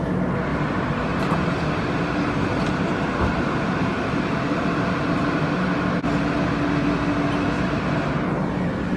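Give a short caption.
Alstom R160A New York City subway car running at a steady speed, heard from inside the car: a continuous rumble of wheels on rail with a steady low hum.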